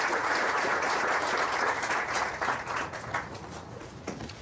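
Audience applauding, dying away about three seconds in, leaving a few scattered claps.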